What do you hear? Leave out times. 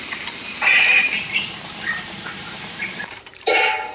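Tofu cubes sizzling loudly in hot oil in a frying pan.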